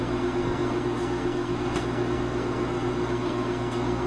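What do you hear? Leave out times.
Microwave oven running: a steady electrical hum.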